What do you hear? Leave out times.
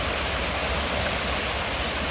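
River water flowing, a steady, even rushing with no breaks.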